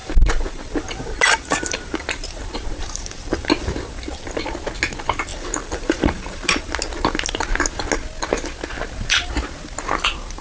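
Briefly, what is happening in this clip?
Close-up eating sounds of wet clay paste: a metal spoon clinking and scraping against a glass bowl, and wet chewing of clay mouthfuls, with irregular sharp clicks throughout.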